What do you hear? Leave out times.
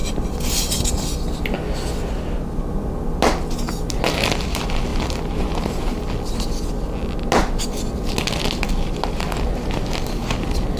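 Hands crushing and crumbling blocks of blue-dyed reformed gym chalk: a steady crisp crumbling and gritty rustle of chunks and powder, broken by about four sharp snaps as firmer pieces crack apart.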